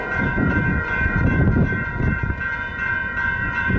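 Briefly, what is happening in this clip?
Railroad crossing warning bell ringing steadily, with gusty wind buffeting the microphone.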